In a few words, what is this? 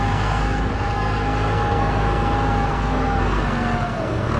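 tractor engine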